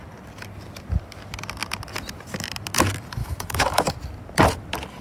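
Crackling and crinkling of a plastic stomp pad and its paper backing being handled and peeled apart: scattered small clicks, thickening in the second half, with three louder crackles.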